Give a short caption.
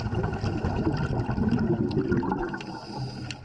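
Scuba regulator breathing heard underwater.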